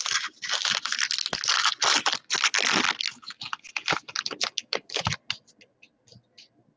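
A trading-card pack's wrapper torn open and crinkled for about three seconds, followed by the light clicks of the cards being slid apart and thumbed through in the hand.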